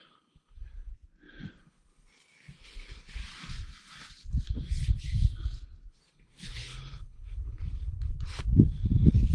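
Handling noise of a machete being put into a stiff new leather sheath: rustling and scraping as the blade slides in, over a low rumble, with a sharp click near the end.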